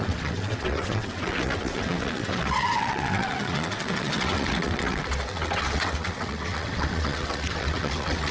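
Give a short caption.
Steel roller coaster train rolling along its track, heard from aboard: a steady low rumble with rattles and clicks as it heads toward the chain lift hill.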